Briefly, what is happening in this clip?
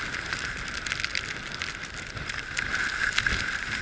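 Skis sliding and carving on snow.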